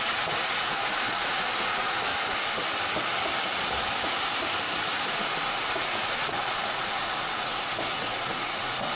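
Chopped onion with crushed ginger and green chilli sizzling steadily in hot coconut oil in a kadai, with a few faint crackles.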